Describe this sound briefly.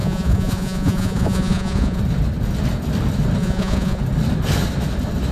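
Wire shopping cart rolling across an asphalt parking lot, its wheels and basket rattling steadily.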